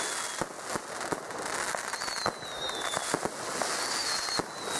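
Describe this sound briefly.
Aerial fireworks going off in rapid succession: dense bangs and crackling.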